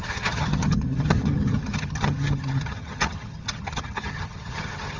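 Paper fast-food packaging rustling and crinkling as food is handled, with several sharp clicks.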